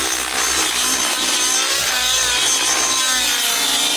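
O.S. 105 nitro engine with a Powerboost tuned pipe, driving a Velocity 90 RC helicopter in flight, running hard with its pitch bending up and down under changing load and dipping then recovering about three seconds in. The engine is set still a little rich and is pulling through the manoeuvres.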